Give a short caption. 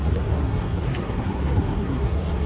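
Moving walkway running underfoot: a steady low rumble and hum, with a few faint clicks.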